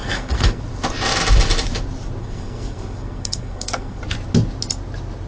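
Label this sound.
keyboard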